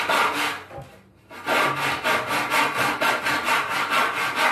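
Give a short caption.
A saw cutting through a wooden board in several long runs of fast, steady strokes, with brief pauses between runs.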